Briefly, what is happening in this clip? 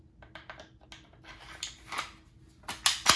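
Clicks and clacks of a polymer-framed 9mm pistol's parts being handled.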